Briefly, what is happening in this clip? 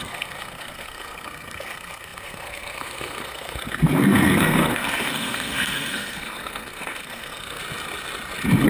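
Scuba diver's regulator exhalations heard underwater.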